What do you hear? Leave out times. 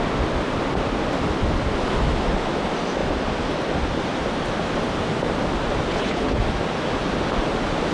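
Steady rush of river water and a waterfall.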